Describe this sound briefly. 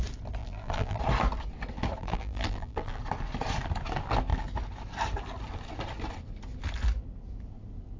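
Cardboard trading-card mega box being torn open and its wrapped card packs handled.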